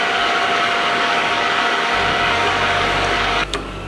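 Birmingham 16 x 40 gap bed engine lathe running with its chuck spinning, a steady whine from the headstock gearing. The whine cuts off with a click about three and a half seconds in as the spindle is stopped. A low hum comes in shortly before that and carries on.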